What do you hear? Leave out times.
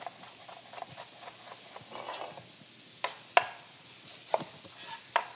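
Chef's knife cutting a red bell pepper on a wooden cutting board: irregular knocks of the blade on the board.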